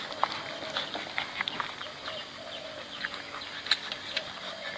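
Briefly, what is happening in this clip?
Puppies suckling at their mother's teats: faint wet smacking and clicking, with a couple of sharper clicks and soft, wavering squeaks.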